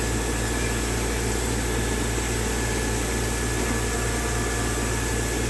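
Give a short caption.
Tractor-mounted borewell drilling rig running steadily while drilling, a loud, even machine drone with a deep low hum and a faint steady whine above it.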